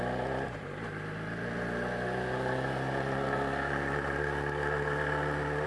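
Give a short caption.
Kawasaki Z1000 inline-four motorcycle engine running under way.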